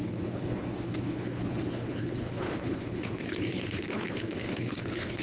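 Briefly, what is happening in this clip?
Plastic snack bag crinkling and crackling as it is handled, in several spells.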